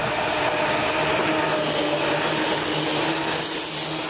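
Seibu Railway electric commuter train passing close by: wheels running on the rails with a steady motor hum, and a few sharp clicks in the second half.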